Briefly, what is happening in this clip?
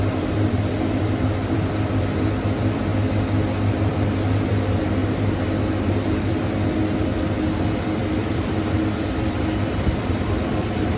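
Direct warping machine running, a steady mechanical whir over a constant low hum, as the yarn sheet winds from the creel onto the warp beam.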